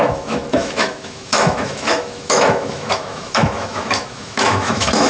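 Pliers clicking and knocking against the metal nut of a water heater's flexible supply line as it is worked loose: a dozen or so sharp metallic clicks, irregularly spaced, roughly two a second.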